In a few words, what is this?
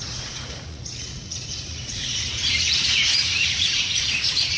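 birds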